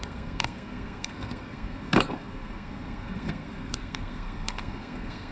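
Steel pliers and side cutters clicking against each other and against wire as they are worked by hand, with one sharp snap about two seconds in. A steady low hum runs underneath.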